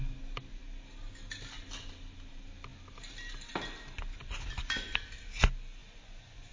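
Metal aerosol spray-paint cans clinking and knocking against each other as they are picked through on a table, in scattered clinks with the sharpest one about five and a half seconds in.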